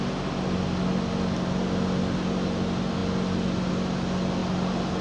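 Boeing 777-200ER's two General Electric GE90 engines at takeoff power during the takeoff roll, a steady rumble with a steady hum.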